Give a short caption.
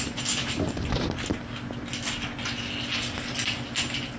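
Kittens playing on a bare concrete floor: faint scattered patters, scrapes and light ticks of paws pouncing and batting at small things.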